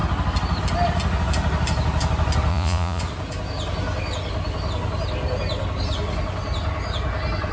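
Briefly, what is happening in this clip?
A spatula stirring curry in a metal cooking pot.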